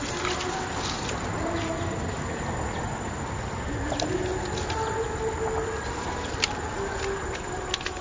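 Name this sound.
water splashing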